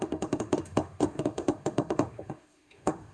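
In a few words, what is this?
gum chewing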